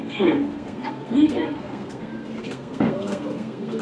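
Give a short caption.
Glass passenger elevator running as the car descends, a steady low hum of the ride.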